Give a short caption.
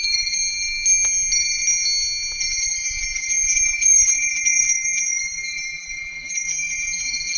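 A set of five Japanese wind chimes (Myochin iron fire-chopstick chimes, Nanbu cast-iron, Nousaku and sanukite stone among them) ringing continuously in the wind, clear high tones overlapping with frequent light strikes.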